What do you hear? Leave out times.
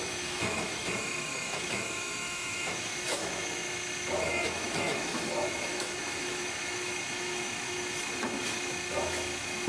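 ARI tire-cutting machine running steadily, its motor giving a constant hum and whine, as the blade cuts through a rotating foam-filled loader tire, with irregular knocks and clicks throughout.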